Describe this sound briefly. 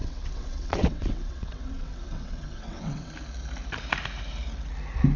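A plastic fidget spinner spinning on a wooden table and being handled: a few sharp knocks and taps over a steady low hum.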